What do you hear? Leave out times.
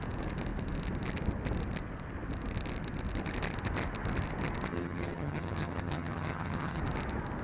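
Steady wind and road noise on a bicycle-mounted camera's microphone while riding along a road, with frequent small knocks and rattles from the mount over bumps in the surface.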